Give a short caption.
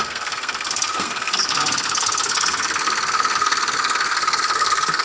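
Eicher 333 tractor's diesel engine running with a clattering knock while hauling a loaded tipping trolley.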